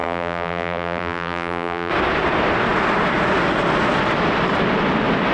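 Boeing 787-9 Dreamliner's jet engines heard on final approach with gear down: a steady, unbroken rushing noise that holds an even level.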